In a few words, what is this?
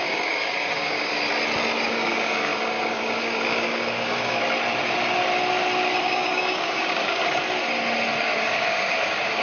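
cut-off saw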